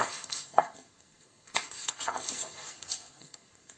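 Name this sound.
book pages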